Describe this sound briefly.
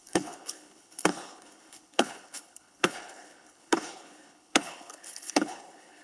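Tops Knives Bushcrafter Kukri 7.0 chopping into a solid, dry dead log.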